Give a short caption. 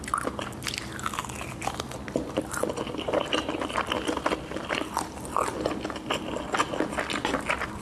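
Close-miked eating sounds: chewing and wet mouth noises while eating saucy instant noodles, with many short, irregular clicks.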